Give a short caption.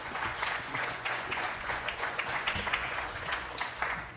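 Concert audience applauding.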